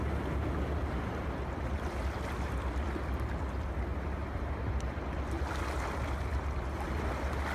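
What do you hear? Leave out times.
Scissors cutting through kraft cardstock in long strokes, a soft rasping that swells now and then, over a steady hiss and a low hum.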